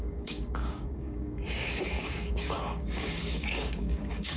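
A man breathing and sniffing softly, with a few small sharp clicks and a low steady hum underneath.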